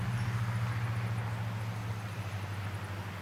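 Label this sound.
engine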